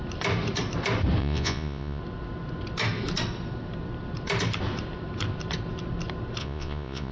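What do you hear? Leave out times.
Irregular sharp clicks from the switches and relay of a Lektro AP8600 electric aircraft tug's throttle control as the switch assembly is worked by hand, coming singly, in quick pairs and in short clusters over a steady faint hum. The relay is cutting in and out intermittently.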